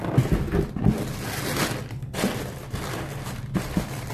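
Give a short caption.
Tissue paper and printed wrapping paper crinkling and rustling as they are handled and pulled out of a cardboard shoebox.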